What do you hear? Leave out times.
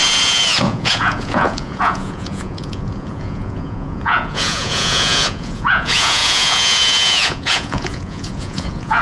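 Cordless drill running into a wooden board: a few short bursts.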